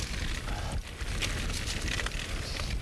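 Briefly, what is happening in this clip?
Wind rushing over a chest-mounted action-camera microphone as a mountain bike rides down a dirt trail, with the tyres on the dirt and many small knocks and rattles from the bike over rough ground.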